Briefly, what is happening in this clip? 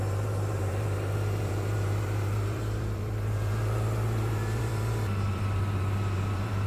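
Diesel engine of heavy earthmoving machinery running steadily.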